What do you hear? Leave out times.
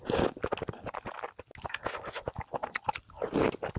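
Close-miked eating sounds of budae-jjigae with ramen noodles and ham: chewing, with wet mouth clicks and a handful of louder moments.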